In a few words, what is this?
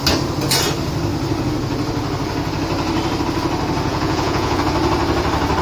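spatula and wok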